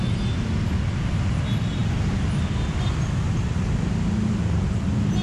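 Dense road traffic passing close by, mostly motor scooters and cars, making a steady low engine rumble. One engine's hum grows and rises a little near the end.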